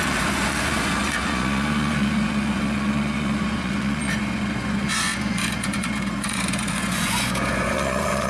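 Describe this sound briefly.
New Holland T7070 tractor's 6.7-litre NEF six-cylinder turbo-diesel, overboosted and running through an open, unsilenced exhaust pipe. It runs steadily, its pitch shifting in steps a few times.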